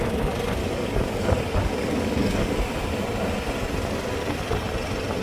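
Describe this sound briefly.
Golf cart riding along a paved road: a steady rumble and rattle from the moving cart.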